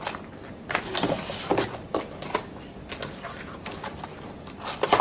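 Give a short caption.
Packaging being handled: scattered rustles, scrapes and knocks as a keyboard is worked out of its cardboard box tray and a cardboard insert is lifted out.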